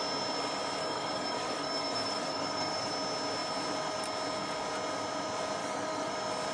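A steady mechanical whir with a few constant tones held over an even hiss. It does not change through the stretch, and no knocks or tool sounds stand out.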